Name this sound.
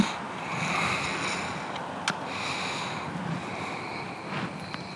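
ambient noise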